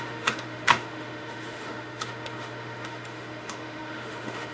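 Hard plastic model-kit parts clicking and tapping as braces are handled and set into a plastic tank hull: two sharp clicks about a second in, then a few lighter ticks, over a low steady hum.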